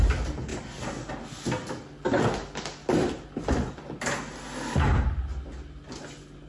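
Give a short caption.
Clunks, knocks and rattles of a folding treadmill being handled as its stuck, upright deck is worked loose and lowered.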